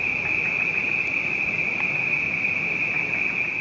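Night insects calling in a steady, continuous high-pitched chorus.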